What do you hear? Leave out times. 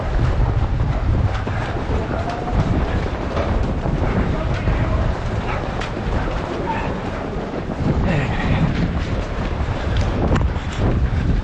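Wind and motion rumble on a camera carried by a running runner, over the footsteps of a crowd of runners on pavement, with scattered voices.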